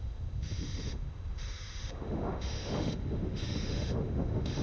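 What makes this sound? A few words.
variometer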